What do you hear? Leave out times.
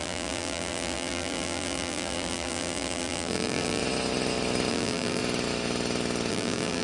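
Stihl FS38 string trimmer's small two-stroke engine idling steadily.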